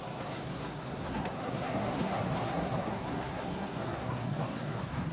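Amusement-park track ride car running steadily along its concrete guide-rail track: a continuous rumble of motor and wheels, a little louder around the middle, with a few light clicks.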